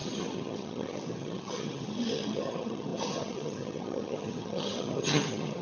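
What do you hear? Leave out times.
Busy gym room.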